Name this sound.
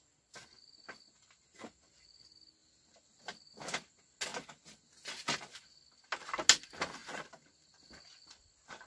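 crickets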